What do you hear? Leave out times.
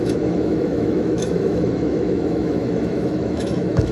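Steel clinking and knocking as a hot steel pigtail is worked around an upright stake clamped in a vise with pliers.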